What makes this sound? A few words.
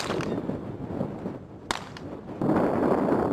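pistol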